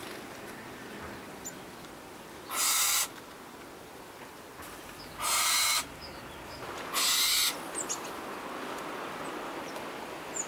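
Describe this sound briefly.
Owl screeching.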